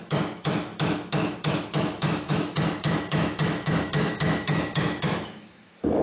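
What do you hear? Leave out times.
Ball peen hammer striking a cold chisel, ground for sheet metal, to shear a thin aluminum sheet clamped in a bench vise.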